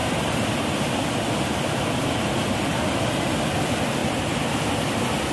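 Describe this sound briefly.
River water rushing steadily over rocks.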